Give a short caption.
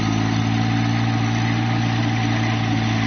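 Carlton SP4012 stump grinder's 65 hp replacement engine running hard while the cutter wheel grinds into a stump. The engine note sags and recovers several times as the wheel bites.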